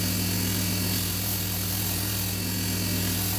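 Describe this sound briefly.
Bench belt grinder running steadily with a deep motor hum.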